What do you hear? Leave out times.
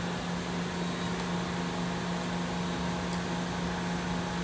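Okuma MacTurn 350-W CNC turning-milling center powered up and standing idle: a steady machine hum with a strong low drone.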